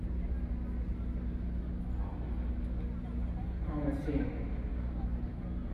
Taipei, Taiwan - Protest against nuclear power
Protest against nuclear power, Zoom H4n+ Soundman OKM II
26 May 2013, ~15:00